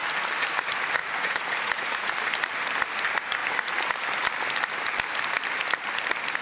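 Large crowd applauding: a dense, steady clatter of many hands clapping.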